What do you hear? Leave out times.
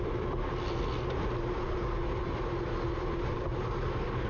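Steady wind rush on the microphone and road rumble from a road bike racing at speed in a criterium, with a constant hum running through it.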